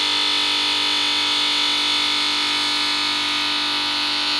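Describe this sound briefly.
OSC-Titan CNC 5-axis bridge saw's blade, tilted for a bevel, cutting through a stone slab: a loud, steady grinding whine with several held high tones.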